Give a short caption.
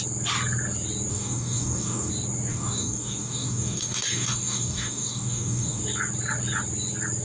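Crickets chirring in one steady, high-pitched drone, with a few short clicks and rustles from the bonsai's branches being handled.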